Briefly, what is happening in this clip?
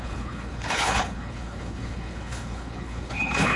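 Inside a JR Kyushu BEC819 DENCHA battery-electric train.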